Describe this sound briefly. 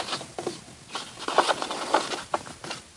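A sheet of paper being handled and folded on a wooden table: intermittent rustling and sliding, with a few sharp crisp snaps as creases are pressed down.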